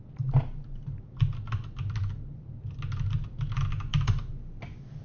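Typing on a computer keyboard: irregular clusters of keystrokes, entering a login name and password at a terminal prompt.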